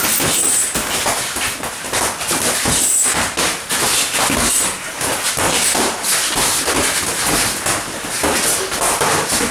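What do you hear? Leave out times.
Boxing gloves thudding on gloves and bodies during sparring, an irregular run of punches and scuffing feet on the ring floor.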